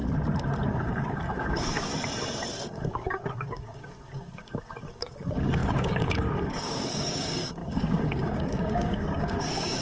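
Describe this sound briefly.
Scuba diver breathing underwater through a regulator: short hissing inhalations alternating with longer low rushes of exhaled bubbles, about five breaths in all.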